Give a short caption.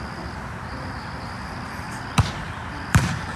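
Volleyball struck by players' hands during a rally: three sharp slaps.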